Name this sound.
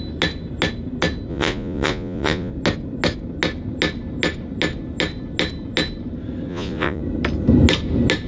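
hammer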